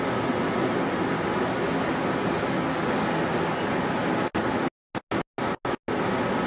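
Caterpillar C27 V12 diesel generator set running with a steady drone. About four and a half seconds in, the sound starts cutting out in short gaps, a fault in the camera's audio.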